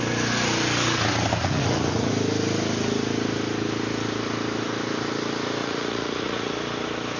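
Motor vehicle engine running. About a second in there is a louder swell of engine and road noise, its pitch dipping and rising again as a vehicle passes close, and then a steady engine note holds.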